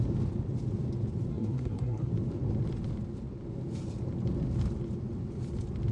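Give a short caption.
Car driving on the road, heard inside the cabin: a steady low engine and tyre rumble, with a few brief louder rushes along the way.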